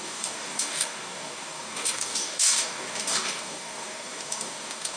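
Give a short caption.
Budgerigars at a stainless food bowl and on their cage: scattered faint clicks and taps of beaks cracking seed and pecking at the bowl.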